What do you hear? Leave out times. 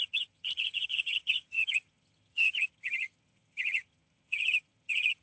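Bird chirping in quick, high trills broken by short pauses.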